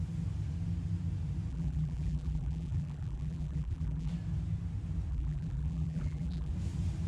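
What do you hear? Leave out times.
Steady low rumble of a commercial kitchen's gas wok range and extractor hood running.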